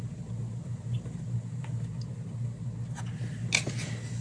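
Tarot cards being handled, a few soft taps and scrapes mostly in the second half, over a steady low electrical hum.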